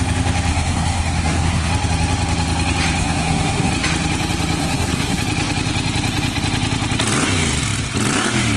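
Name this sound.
motorcycle engine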